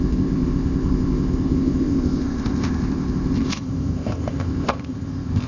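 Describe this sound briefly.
Pickup truck engine idling through an aftermarket exhaust, heard from inside the cab, with a choppy note that the owner likens to a truck with a cam.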